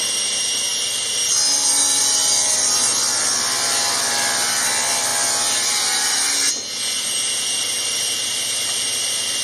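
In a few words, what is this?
table saw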